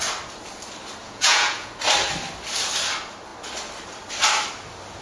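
A plastering trowel scraping wet lime plaster across a wall in a series of short, irregular swishing strokes, the strongest about one and a half seconds in.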